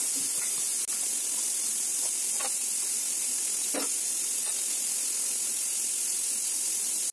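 Kitchen tap water running steadily onto dishes in the sink as they are washed, with a couple of faint clinks of crockery. The sound cuts off suddenly near the end.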